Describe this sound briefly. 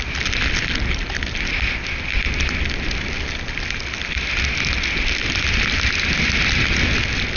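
Snowboard sliding through fresh powder.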